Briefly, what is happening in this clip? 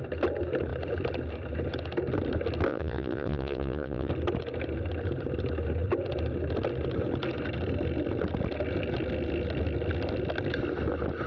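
Mountain bike ridden fast down a dirt singletrack: a steady rumbling noise of tyres on dirt and rushing air at the camera, with frequent sharp clacks and knocks as the bike rattles over bumps.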